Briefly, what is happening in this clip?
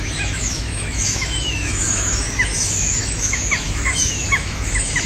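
Waterfall pouring steadily, with many small birds chirping and singing throughout in short falling high notes.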